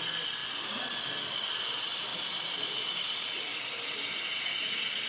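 Model freight train running on the layout track: a steady whir of the locomotives' motors and the wheels rolling on the rails, getting a little louder as the train passes close by.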